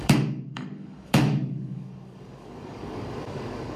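Claw hammer striking a pin punch to drive a joining pin out of an aluminium two-piece labyrinth seal: three sharp hammer blows within the first second and a half, the middle one lighter.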